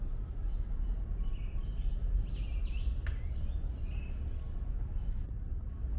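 Songbirds chirping in a garden, with a run of about six quick falling notes in the middle, over steady low background noise.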